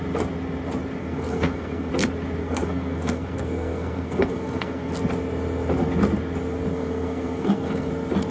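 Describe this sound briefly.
John Deere compact utility tractor's diesel engine running steadily under hydraulic load as its backhoe bucket levers a stump and root ball out of the ground. Sharp cracks and snaps of roots and wood breaking are scattered throughout.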